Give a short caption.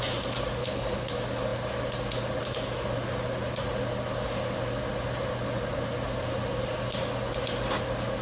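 Irregular light clicks from a computer mouse and keyboard, some coming in quick pairs, over a steady low hum.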